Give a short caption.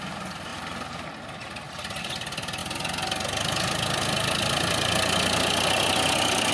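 Sonalika DI 745 tractor's diesel engine running under load while it drives a rotavator tilling grassy soil.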